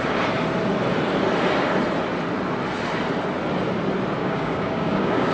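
Airbus A350-941's Rolls-Royce Trent XWB turbofan engines running, a steady, even rush of jet noise with faint steady tones in it.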